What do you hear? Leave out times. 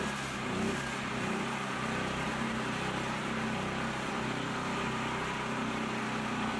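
Mini tractor's small engine running steadily without stopping.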